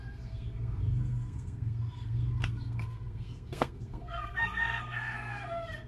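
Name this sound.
rooster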